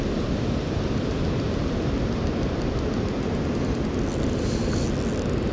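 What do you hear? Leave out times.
Steady rushing of river water pouring over a weir, an even roar with no breaks.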